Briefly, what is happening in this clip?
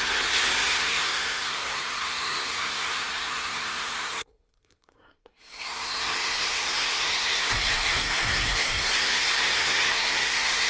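Electric drill running steadily as a spinning abrasive attachment scours rust off meat grinder parts.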